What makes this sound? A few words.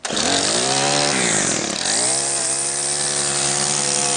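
string trimmer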